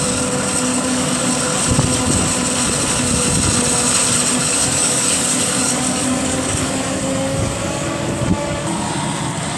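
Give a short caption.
Claas Jaguar 950 forage harvester chopping maize, its engine and cutterhead running steadily with a high whine over dense machine noise.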